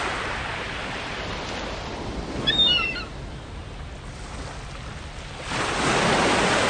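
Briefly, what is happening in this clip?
Ocean waves breaking and washing up on a shore.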